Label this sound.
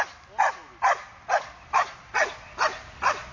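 dog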